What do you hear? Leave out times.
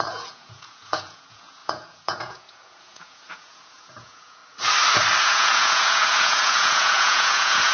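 A metal spatula scrapes and taps a steel wok with little frying heard.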